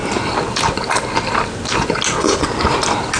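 Eating sounds: a mouthful of lettuce wrap being chewed and sauce sucked off a finger, giving irregular wet smacks and clicks.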